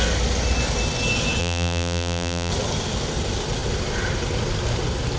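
A van's engine running as it moves slowly, with a steady low rumble.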